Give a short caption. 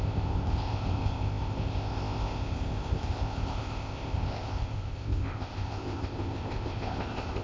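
Double-stack intermodal freight train passing close by.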